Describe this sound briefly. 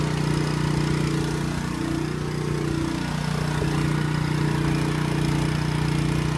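Honda GX270 single-cylinder engine running steadily at constant speed, driving a General Pump EZ3035 triplex pressure-washer pump.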